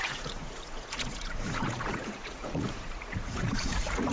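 A rowed boat's oar dipping and pulling, with water sloshing and lapping against the hull in irregular splashes over a steady low rumble of wind and current.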